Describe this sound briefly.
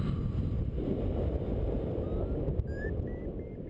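Wind rushing over the microphone in paraglider flight, with a variometer beeping in short tones that climb and fall in pitch as the lift changes, the sound of working a thermal.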